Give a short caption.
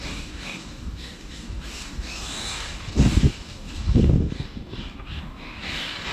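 Traxxas Wide Maxx electric RC monster truck driving over grass, its motor and drivetrain whine rising and falling as the throttle is worked. A few heavy thumps as it bumps and lands.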